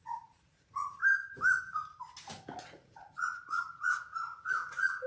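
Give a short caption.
Two-and-a-half-week-old Labrador retriever puppies whining and squealing in high, wavering cries, one after another, as they crawl in to nurse.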